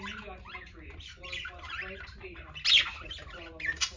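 A flock of pet budgerigars chirping and chattering, with a loud, sharp squawk about three seconds in.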